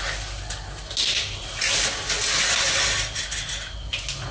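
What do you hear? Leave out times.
Rats scrabbling and clambering on a wire-mesh cage trap: faint scratching and rattling.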